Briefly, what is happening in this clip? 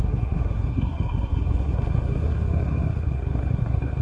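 2021 Harley-Davidson Sportster Iron 883's air-cooled V-twin engine running under way at low speed, its pitch rising and falling with the throttle.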